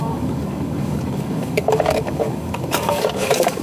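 Crinkling and crackling of a plastic chip bag in two short bouts, about two and three seconds in, over the steady low road rumble of a moving car's cabin.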